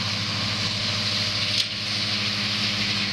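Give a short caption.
New Holland TM165 tractor's six-cylinder diesel working steadily under load while pulling a running mower.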